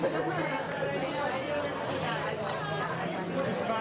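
Overlapping chatter of many people talking at once, with no single voice standing out.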